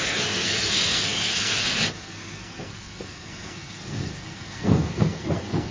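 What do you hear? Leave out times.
Steam locomotive blowing steam from its open cylinder drain cocks, a loud hiss that swells and falls away.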